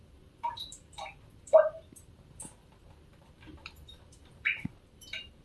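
Water dripping from the underside of a cracked toilet tank: irregular drops plinking, the loudest about one and a half seconds in.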